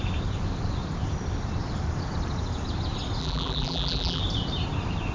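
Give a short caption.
Outdoor birdsong: several birds singing and chirping over a steady low background hum.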